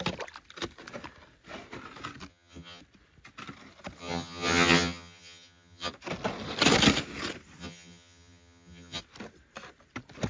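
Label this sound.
ice chopping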